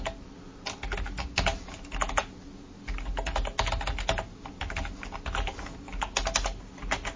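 Typing on a computer keyboard: short irregular runs of keystroke clicks with brief pauses between them.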